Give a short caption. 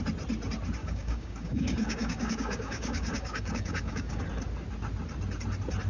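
Pencil scratching on paper in quick back-and-forth shading strokes, faint.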